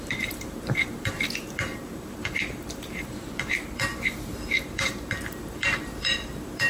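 Light, irregular clinks and taps of tableware, each with a short metallic ring, coming more often and louder in the second half.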